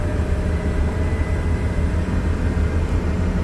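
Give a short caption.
Mercedes-Benz OC500LE CNG bus running: a steady, loud low engine rumble with faint whining tones that slowly rise and fall in pitch.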